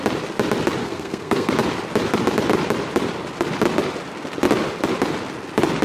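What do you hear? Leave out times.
Fireworks display firing without a break.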